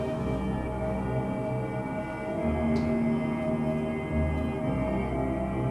Samphire Hoe Tower by Jon Easterby for Sustrans on "Samphire Hoe" - new land formed from tailings of the Channel Tunnel.